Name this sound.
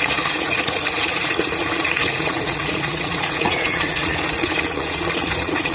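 pouring water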